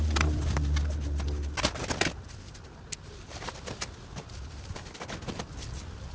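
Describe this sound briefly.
Crackling, rustling and knocking as yard debris and cut brush are handled and stuffed into paper yard-waste bags.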